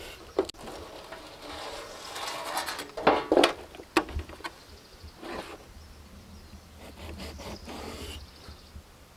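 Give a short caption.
A knife scoring a large rohu fish on a metal tray: irregular scraping and crunching through the scales.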